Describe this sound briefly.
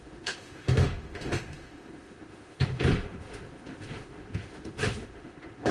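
Knocks, thuds and clatters of things being moved and put away while tidying an RV, with cabinet doors opening and closing. About a dozen sharp knocks come at irregular intervals.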